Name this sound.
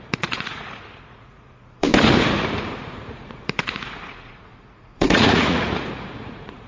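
firework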